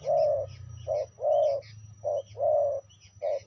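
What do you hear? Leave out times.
Spotted dove cooing.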